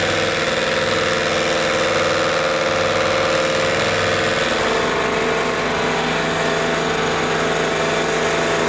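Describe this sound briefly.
Metal lathe running steadily while a bolt turning in the chuck cuts worm-wheel teeth into a brass blank.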